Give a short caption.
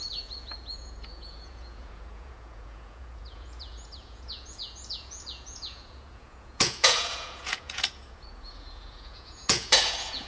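FX Dreamline .30-calibre PCP air rifle.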